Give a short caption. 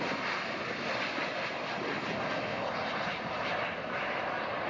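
Boeing 777-300 jet airliner's twin engines at takeoff thrust: a loud, steady jet engine noise as it finishes its takeoff roll and lifts off.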